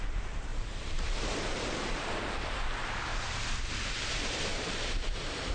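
Wind buffeting the microphone outdoors by open water: a steady rushing noise with a gusty low rumble, the hiss swelling briefly a little past the middle.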